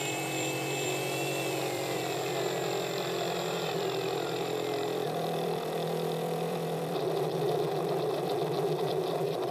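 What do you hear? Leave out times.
Electric AT-6 Texan RC model at low throttle: its onboard sound system plays a steady simulated radial-engine idle over the whine of the Power Up 15 brushless motor.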